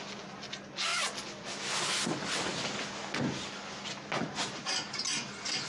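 Clothes rustling and brushing as a person undresses and changes, in several short bursts that come quicker near the end, with two sharp clicks about a second apart midway.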